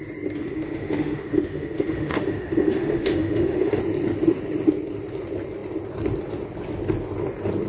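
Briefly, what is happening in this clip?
Model railway train of two Bulleid Pacific locomotives and coaches running along the track.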